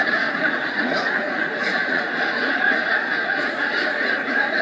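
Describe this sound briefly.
Audience laughter on a vinyl comedy record, a long steady wave of laughing in response to a punchline, heard through a record player's speaker.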